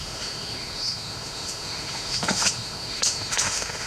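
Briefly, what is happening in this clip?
Insects chirring in a steady high drone, with a few sharp knocks of a machete and a wooden stick against stone.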